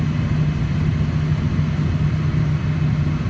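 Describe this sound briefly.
Boeing 787-9 cabin noise during the ground roll before takeoff: the jet engines running at taxi power, a steady low hum and rush heard through the cabin wall over the wing.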